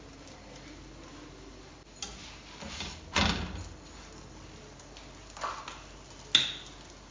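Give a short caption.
Paratha frying on a flat tawa griddle: oil sizzling, with irregular clicks, taps and scrapes of a metal spatula turning and pressing the flatbread against the pan.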